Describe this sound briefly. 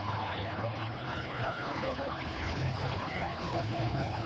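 Demolition-derby school bus engines running in a steady low rumble, with a crowd's voices shouting and calling over them.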